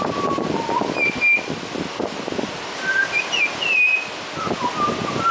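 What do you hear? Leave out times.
Pied butcherbird singing: a series of clear, flute-like whistled notes at a few different pitches, some held briefly and some sliding. Wind gusts on the microphone throughout.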